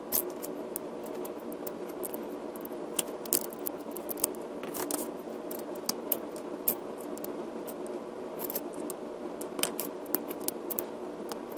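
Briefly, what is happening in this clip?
Small plastic LEGO pieces clicking and tapping as they are picked off a table and pressed together: irregular sharp clicks.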